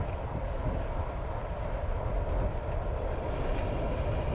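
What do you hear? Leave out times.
Wind rushing over a handlebar-mounted action camera's microphone while a road bike rolls along tarmac at speed, its tyres running on the road surface. It makes a steady rumble throughout.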